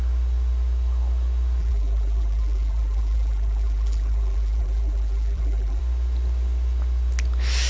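Steady low hum with faint room noise, a couple of faint ticks, and a short breath near the end.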